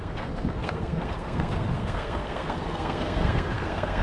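Hybrid sedan rolling across a gravel lot, with scattered crunches from its tyres on the stones, under steady wind buffeting the microphone.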